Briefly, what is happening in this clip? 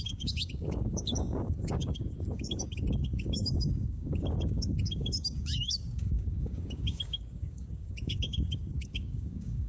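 European goldfinch calling in quick chattering runs of short, high notes, broken by brief pauses. This excited call is played to stir caged goldfinches into singing. An uneven low rumble runs underneath.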